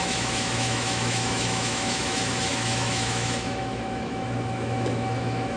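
CNC lathe running: a steady machine hum with a constant mid-pitched tone, under a loud spraying hiss that cuts off about three and a half seconds in.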